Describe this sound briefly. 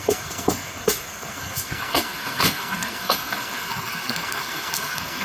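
Tools striking wood or bamboo in an irregular series of sharp knocks, coming in quick runs of several blows, over a steady hiss.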